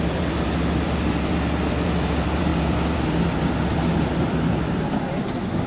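An engine running steadily at a constant speed, a low hum under a rushing noise; the hum fades about five seconds in.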